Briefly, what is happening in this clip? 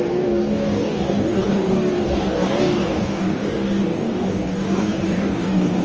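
Sprint cars racing on a dirt oval, their V8 engines running hard in a steady, many-layered drone.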